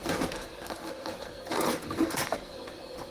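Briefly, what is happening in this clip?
A few short scraping and clattering noises, about five, of objects being handled on a workbench, as the repairer reaches for things to clean a freshly soldered phone charging connector.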